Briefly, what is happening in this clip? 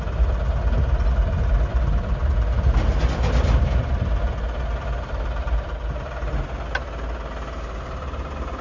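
Cab of a Maruti Suzuki Super Carry mini truck on the move: its 793 cc two-cylinder turbo-diesel engine running with a steady low rumble under road noise.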